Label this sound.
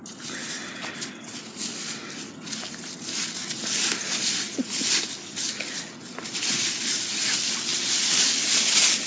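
leaves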